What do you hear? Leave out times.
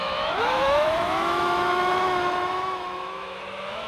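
Brushless motors and propellers of an iFlight Titan DC5 FPV quadcopter whining, the pitch rising and falling with throttle.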